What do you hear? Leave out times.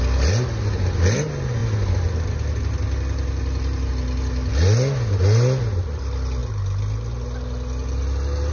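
Air-cooled Porsche 911 flat-six engine being blipped, about five sharp rises and falls in revs between stretches of steady low-speed running as the car pulls away and drives off.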